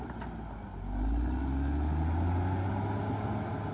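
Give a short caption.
CAT D6R XL bulldozer's diesel engine running steadily under load as it pushes dirt.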